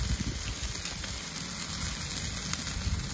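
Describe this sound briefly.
Beef patties sizzling on a charcoal grill grate.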